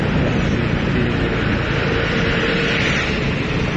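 Steady rumble of wind and engine from a motorcycle being ridden over a rough, broken road.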